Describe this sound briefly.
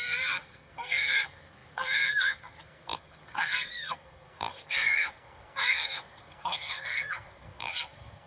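Small pig squealing in distress as dogs bite and pin it. Shrill squeals come again and again in short bursts, some drawn out.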